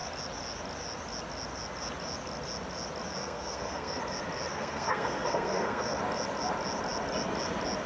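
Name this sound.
insect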